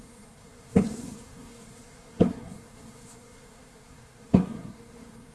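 Three sharp strikes, each ringing out briefly, spaced about one and a half to two seconds apart.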